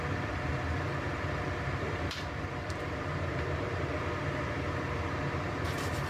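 Steady whirring hum of a running kitchen appliance, with a sharp click a little over two seconds in and a short run of faint clicks near the end.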